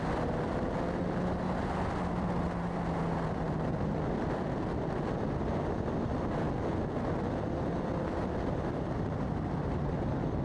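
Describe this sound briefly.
Racing motorcycle engine heard from an onboard camera, accelerating hard from a standing start.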